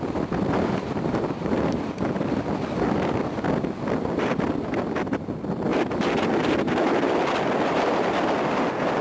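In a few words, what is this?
wind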